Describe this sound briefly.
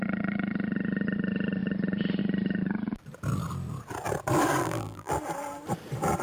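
Big cats in a run of edited clips.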